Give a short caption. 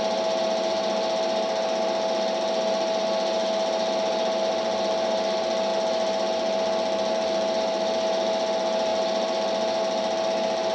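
Film projector running steadily: a constant mechanical whir with a steady hum, unchanging throughout.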